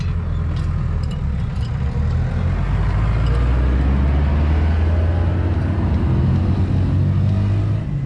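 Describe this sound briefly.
Mitsubishi Fuso truck's diesel engine running.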